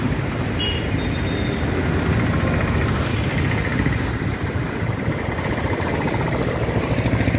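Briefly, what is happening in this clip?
Street traffic on a flooded road: motorcycle and small vehicle engines running, with horns tooting now and then over a steady noisy hum.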